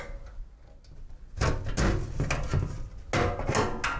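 Sheet-metal knocks and scrapes from the steel motherboard tray of a computer case being worked loose and slid out: a single sharp knock about two seconds in and several more near the end.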